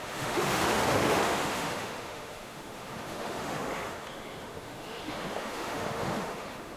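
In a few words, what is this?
ocean waves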